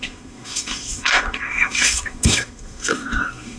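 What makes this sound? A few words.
handling noise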